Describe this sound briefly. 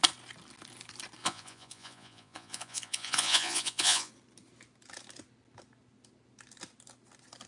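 Hands tearing open trading-card packs, cardboard and plastic wrapper, with crinkling and rubbing of the packaging.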